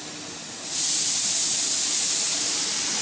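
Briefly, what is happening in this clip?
Compressed-air paint spray gun hissing steadily as a pearl coat is sprayed over red paint.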